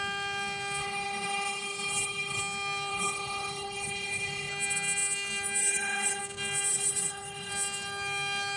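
HG-1325 wood CNC router's spindle whining at a steady pitch as its end mill carves a wooden cylinder turning on the rotary axis, with bursts of cutting noise coming and going, loudest in the middle and near the end.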